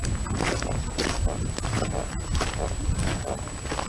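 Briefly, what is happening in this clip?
Footsteps of people walking, a run of irregular steps, over a thin steady high-pitched whine.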